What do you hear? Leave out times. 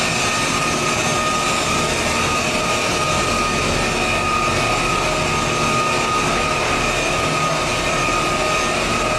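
K9 Reliance cordless stick vacuum running steadily over a vinyl floor: a constant motor whine over suction hiss.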